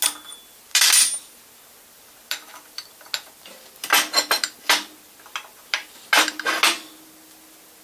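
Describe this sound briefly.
Flat steel bar rattling and knocking inside the square hole of a rusty cast-iron vise body.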